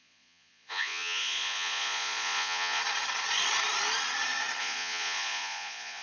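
Kyosho Mad Van VE's brushless motor and drivetrain spinning the wheels in the air: it starts suddenly about half a second in, a whine that rises and wavers in pitch with the throttle, then winds down over the last couple of seconds.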